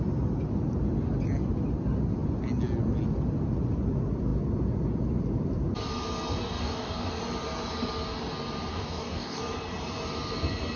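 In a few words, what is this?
airliner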